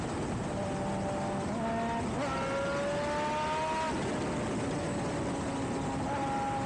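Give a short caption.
A sport motorcycle engine running at road speed, heard from on board with heavy wind rush over the camera.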